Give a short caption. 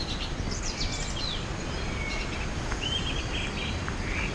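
Woodland birds chirping and trilling over the steady rush of a forest stream.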